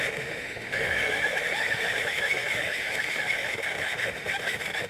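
Battery-powered ride-on toy car driving: its electric motor and gearbox whirring with a rough grinding from the wheels on the ground, steady and louder from about a second in.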